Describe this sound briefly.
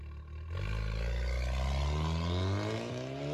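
Volkswagen Golf 7.5R's turbocharged 2.0-litre four-cylinder, on a stage 3 tune with a straight-through downpipe and a CGW valved exhaust with its valves open, accelerating hard.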